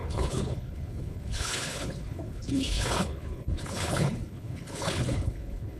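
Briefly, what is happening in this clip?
Hand-milking a cow into a steel pail.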